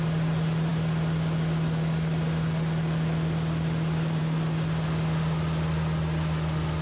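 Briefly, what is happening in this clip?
Van's RV-8's piston engine and propeller running steadily in flight: a constant drone with a strong low hum.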